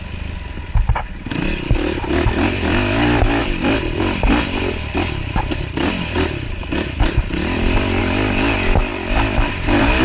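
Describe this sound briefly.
Dirt bike engine revving up and falling back again and again as the throttle is worked hard, with knocks and clatter as the bike bounces over the rough trail.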